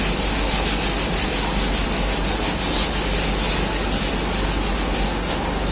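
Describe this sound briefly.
Whiteboard eraser wiping across a whiteboard: a faint, steady rubbing.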